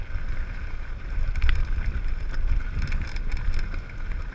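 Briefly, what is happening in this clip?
Mountain bike rolling downhill on a loose gravel track: tyres crunching over stones, the bike rattling with scattered clicks and knocks, and wind rumbling on the bike-mounted camera's microphone.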